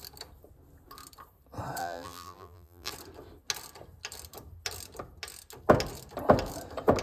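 Socket ratchet wrench clicking in uneven strokes as it loosens a homemade valve spring compressor on the rocker stud of a Chev 250 straight-six head, letting the valve spring back up. The clicks start faintly and get louder over the last couple of seconds.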